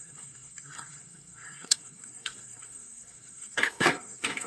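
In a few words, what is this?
animal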